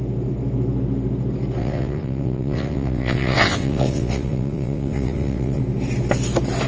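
Paper index cards being handled and set down: a few soft taps and rustles over a steady low hum.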